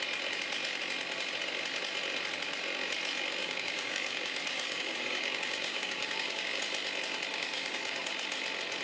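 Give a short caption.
Stihl 039 64cc two-stroke chainsaw started by its pull cord.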